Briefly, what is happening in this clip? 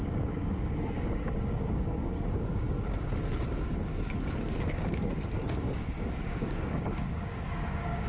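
Steady wind noise buffeting the microphone of a camera mounted on a racing bicycle moving at speed.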